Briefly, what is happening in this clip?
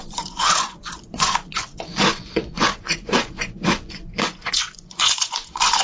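Close-miked biting and crunching of crispy KFC fried chicken skin.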